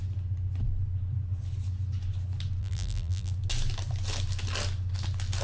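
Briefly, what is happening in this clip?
A trading-card pack wrapper being torn open and crinkled by hand.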